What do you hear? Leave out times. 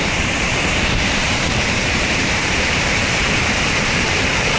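Large waterfall pouring into a pool below: a steady, even rush of falling water.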